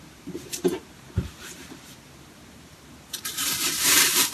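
Peel-and-stick wallpaper being handled and pressed onto the fireplace insert: a few light taps and a soft thump, then a papery rustling hiss lasting about a second and a half near the end.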